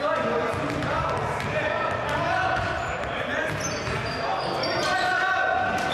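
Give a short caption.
Indistinct voices of basketball players calling out, echoing in a gym hall, with a basketball bouncing on the wooden court floor.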